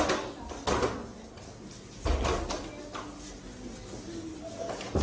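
Irregular knocks and thuds against a refrigerator as a small boy climbs it, with a cluster of knocks near the end.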